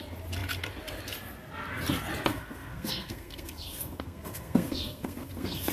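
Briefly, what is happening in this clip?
Electrical tape being pulled off the roll and wound around a wire splice: faint crackling and rustling of the tape unrolling and of fingers handling it, with scattered small clicks.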